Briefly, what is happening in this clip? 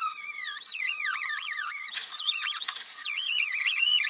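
High-pitched whine of a rotary tool's cut-off wheel cutting through car-body sheet metal. The pitch wavers constantly as the wheel bites and sweeps up sharply a few times.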